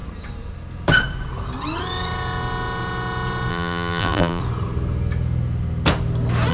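Hydraulic test bench power pack cycling a locking-type Commander main gear actuator: a steady motor-and-pump hum whose whine rises in pitch as the actuator strokes, twice. Three sharp clicks break in along the way.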